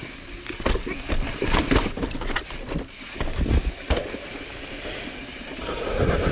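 Mountain bike riding over rock: tyres and frame knocking and rattling as it drops over ledges, with several sharp knocks over a steady rough rumble.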